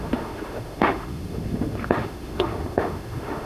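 Paddle knocking against the side of a small boat with each stroke, making sharp knocks about once a second over the low rumble of water and handling noise.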